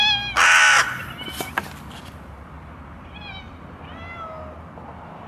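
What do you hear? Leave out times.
Hooded crow cawing.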